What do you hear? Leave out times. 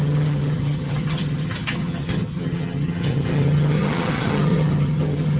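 Racing car engines revving hard, the pitch climbing and dropping again and again through gear changes and lifts off the throttle.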